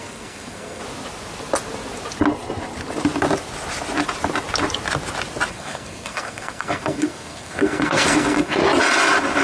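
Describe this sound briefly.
Light clicks and taps as a wooden spoon puts filling onto flour tortillas and hands handle them.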